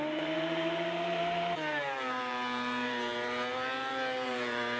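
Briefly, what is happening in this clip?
Portable benchtop thickness planer running under load as it planes a weathered, cracked pine post, its motor giving a steady whine with chip noise; the owner says its knives are nicked and shot.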